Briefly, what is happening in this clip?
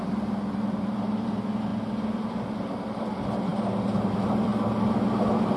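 Class 55 Deltic locomotive 55009 approaching and passing with its twin Napier Deltic two-stroke diesel engines running.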